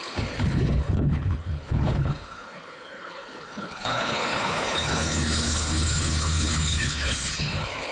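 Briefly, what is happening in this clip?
Corded circular saw cutting through frozen moose ribs, the blade grinding through meat and bone.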